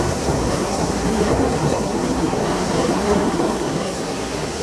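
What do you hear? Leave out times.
Narrow-gauge steam locomotive 99 4511.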